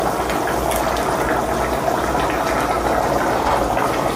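Pot of soup boiling on an electric hot plate: a steady bubbling.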